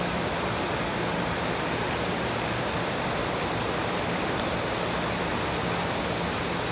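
Running water in a rock-lined stream: a steady, even rush with no separate splashes.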